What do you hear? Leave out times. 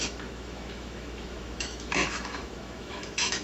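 Table knife and fork clicking and scraping against a 9x13 baking pan while slicing soft canned peach halves.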